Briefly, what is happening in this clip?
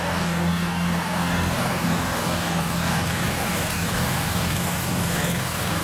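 An emergency-vehicle siren wailing, sweeping down.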